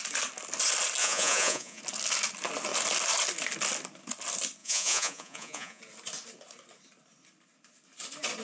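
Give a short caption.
Foil-wrapped 2015 Bowman Draft baseball card packs crinkling in repeated bursts as they are handled and stacked.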